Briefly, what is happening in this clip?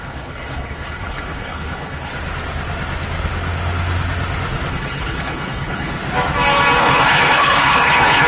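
ALCo diesel locomotive approaching with its train, the low engine rumble growing steadily louder.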